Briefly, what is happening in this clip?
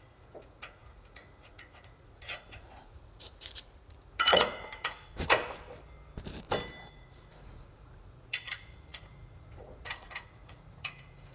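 A tracked slope mower's drive sprocket being fitted onto its hub by hand, its bolts and nuts set in place: irregular clinks, clicks and knocks of parts and hardware, with a few louder knocks.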